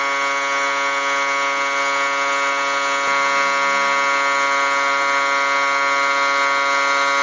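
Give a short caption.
Sandblasting in a blast cabinet: the blast gun hisses as it sprays abrasive grit onto a rusty forged hatchet head to strip the rust, over a steady machine hum. The hum's pitch shifts a few times.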